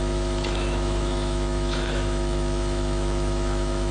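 Steady electrical mains hum with a buzz of many overtones from the microphone and sound system, with two faint brief noises about a second and one and a half seconds in.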